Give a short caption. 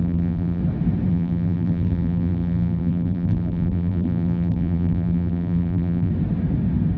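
Airbus A321 engines and airflow heard inside the passenger cabin during the climb after takeoff: a steady, deep, even noise that neither rises nor falls.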